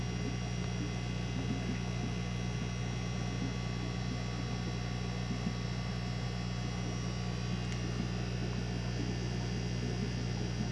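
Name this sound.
aquarium pump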